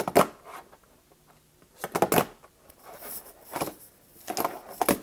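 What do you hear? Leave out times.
Tech Deck fingerboard clacking on cardboard as it is popped and flipped for kickflips: about four short clusters of sharp taps and clatters, with quiet between.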